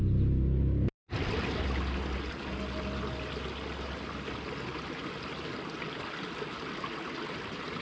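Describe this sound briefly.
Small stream of running water flowing steadily along a shallow earthen channel.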